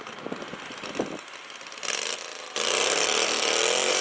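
Super stock garden tractor engine running low with a few knocks, then opening up suddenly to full throttle about two and a half seconds in and holding a loud, steady high note whose pitch climbs slightly near the end.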